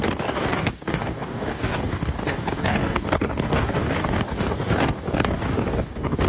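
Strong wind buffeting the microphone over water rushing and spraying past the hull of the IMOCA 60 Seaexplorer, foiling at about 17 knots. The noise is loud and gusty, with a brief drop about half a second in.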